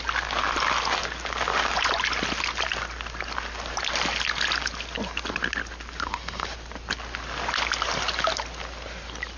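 Water sloshing and splashing close by, in short irregular bursts, with scattered sharp clicks and knocks of handling.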